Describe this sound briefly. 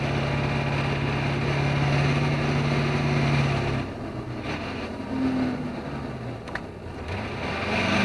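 Truck engine heard from inside the cab, running at a steady pace.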